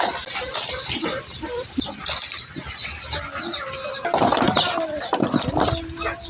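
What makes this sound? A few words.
machete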